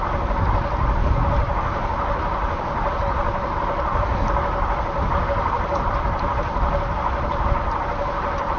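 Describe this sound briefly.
Steady vehicle noise on the move: a constant hum over a low rumble.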